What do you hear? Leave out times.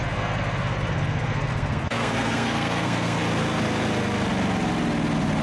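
GAZ-66 truck's V8 petrol engine running steadily at low revs as the truck crawls through a pit.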